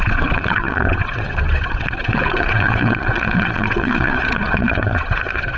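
Underwater sound picked up through a GoPro's waterproof housing: water sloshing and gurgling over the microphone, with a steady crackle of many small clicks.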